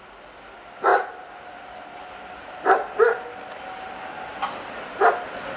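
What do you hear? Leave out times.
Tatra T4D tram passing on the rails.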